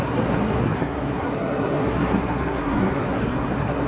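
Steady cabin noise of a jet airliner in cruise: an even, low rush of engines and airflow heard from inside the cabin.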